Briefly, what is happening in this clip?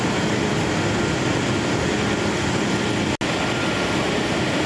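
Loud, steady running noise of an aluminium can production line: machinery and conveyors moving cans.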